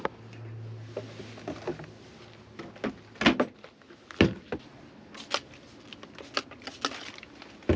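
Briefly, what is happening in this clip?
Drawers and cabinet doors in an RV kitchen being opened and shut, with several sharp knocks and clatters.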